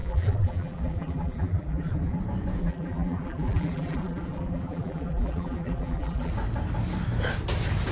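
Steady low rumble with a faint hiss inside a moving cable-car gondola as it travels along the cable.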